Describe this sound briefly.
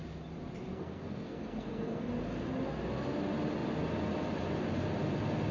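Volvo B7TL double-decker bus's diesel engine and ZF gearbox, heard from inside the passenger saloon.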